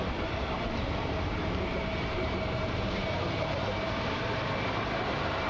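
Loud, steady vehicle rumble with a faint steady tone running through it, cut off abruptly just before the end.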